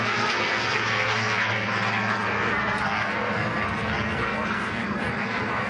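Single-engine propeller aircraft flying overhead, its piston engine giving a steady, pitched drone.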